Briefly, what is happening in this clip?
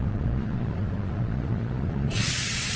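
Concarril NM-79 rubber-tyred metro train drawing to a stop at the platform, its running gear and equipment humming steadily.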